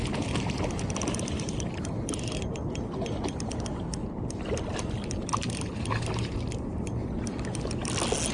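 Spinning fishing reel being cranked in fast fine ticks while a hooked trout is reeled in, over a steady rumble of water and wind noise.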